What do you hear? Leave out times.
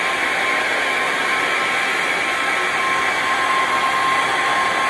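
Heat gun running steadily, blowing hot air across wet epoxy resin: a constant rush of air with a steady whine from its motor, swelling a little now and then as it is moved over the pour.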